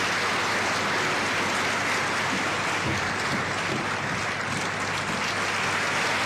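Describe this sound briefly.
Theatre audience applauding steadily.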